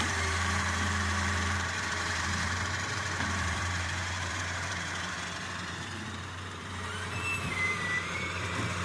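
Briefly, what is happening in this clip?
Diesel engine of a Fiat-Hitachi wheeled excavator running steadily as it digs and loads soil.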